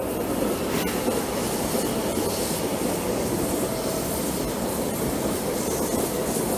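A Francilien (Z 50000) electric multiple unit passing along a station platform: steady rail rolling noise with a faint steady whine, and a couple of sharp clicks from the wheels on the track.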